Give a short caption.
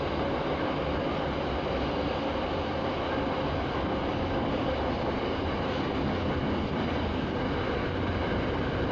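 Vintage Moscow metro car running through the tunnel, heard from inside the carriage: a steady rumble of wheels and running gear with a faint clickety-clack.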